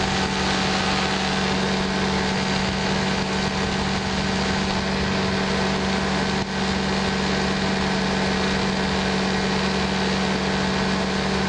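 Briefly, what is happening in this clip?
Light aircraft engine and propeller running steadily in cruise, a constant loud drone with a strong low hum, mixed with wind rushing over the externally mounted microphone.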